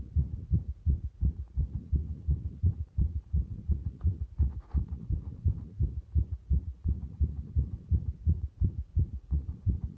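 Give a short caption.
Heartbeat picked up through a stethoscope chest piece pressed hard against the chest: a continuous run of short, low beats following close on one another, from a heart the uploader labels as having an arrhythmia.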